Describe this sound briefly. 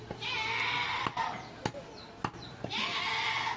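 A heavy butcher's chopper strikes goat meat on a wooden log chopping block, giving about five sharp knocks.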